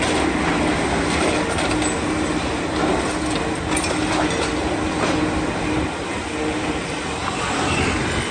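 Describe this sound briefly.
Demolition excavator's diesel engine running steadily, with scattered clanks and crunches of concrete and metal as it breaks up the building.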